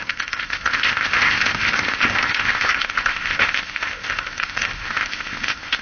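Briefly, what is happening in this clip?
Trail bike riding over a rough, muddy dirt track.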